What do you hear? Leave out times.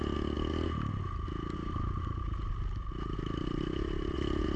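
Dirt bike engine running steadily as it rides a muddy, rutted trail, with clattering from the bike over the bumps.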